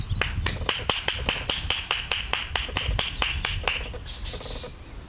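A person's rapid tongue clicks, about five a second, driving a horse on; the clicks stop about four seconds in and a short hiss follows.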